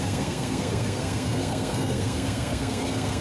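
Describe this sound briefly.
Bath tap running hard into a filling bathtub, a steady rush of water churning up bubble-bath foam.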